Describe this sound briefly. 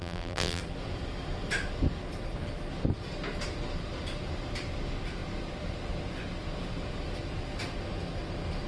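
Scattered metallic clicks and knocks as a tumble dryer's coiled-wire heating element and sheet-metal panels are handled.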